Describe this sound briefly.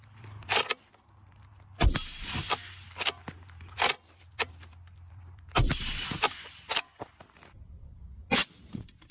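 Bolt-action Steyr-Mannlicher SSG 69 PII rifle in .308 Winchester firing about six shots, each sharp report trailing off in an echo. Between the shots come shorter, sharper metallic clinks with a high-pitched ping.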